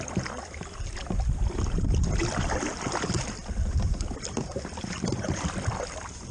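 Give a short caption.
Kayak paddling on calm river water: paddle blades dipping and splashing irregularly, with water sloshing against the hull and scattered small knocks.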